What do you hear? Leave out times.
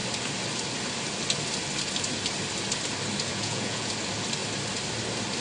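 Heavy rain pouring steadily, an even hiss.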